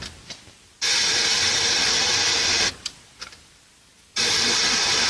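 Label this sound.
car radio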